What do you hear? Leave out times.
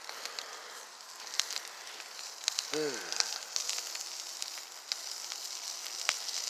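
Smoked sausages sizzling on a ridged griddle over campfire coals, with frequent small crackling pops.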